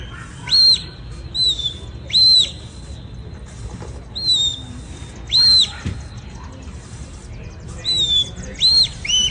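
Shepherd's whistle giving a sheepdog commands: a series of about ten short, clear, high whistled notes, some arching up and down and some sliding downward.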